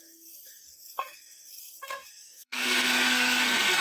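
Dry roasted moong dal poured into a steel mixer-grinder jar, with a few soft taps of the wooden spatula. About two and a half seconds in, an electric mixer grinder starts loud and runs steadily with a low motor hum, grinding the dry roasted dal to flour.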